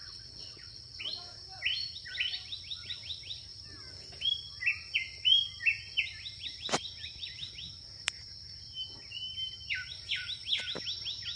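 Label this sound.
birds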